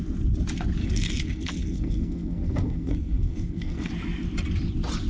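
Steady low rumble of wind on the microphone, with scattered small clicks and taps from a fishing rod and casting reel being handled in a kayak.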